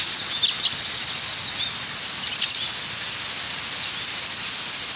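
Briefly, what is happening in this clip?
Insects trilling steadily at a high pitch.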